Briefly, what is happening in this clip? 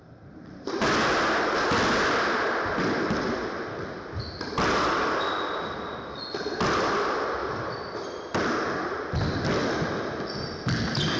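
Squash rally.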